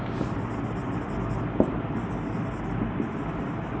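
Marker pen writing on a whiteboard in short scratchy strokes, with one sharp tap just under two seconds in.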